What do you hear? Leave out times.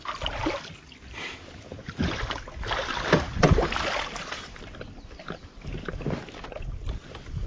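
A person in waders climbing into a loaded canoe from shallow water: water sloshing and splashing around the legs, with hollow knocks against the canoe.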